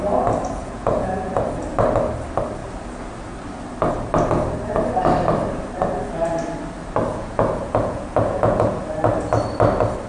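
Pen tip tapping and clicking on the glass of an interactive touchscreen board as words are handwritten: irregular short taps, coming faster in the second half, with a faint voice murmuring now and then.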